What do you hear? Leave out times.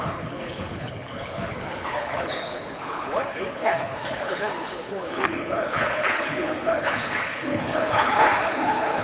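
Live gym sound of a high school basketball game: a basketball dribbling on the hardwood floor amid shoes on the court and the voices of players and spectators, echoing in a large gym.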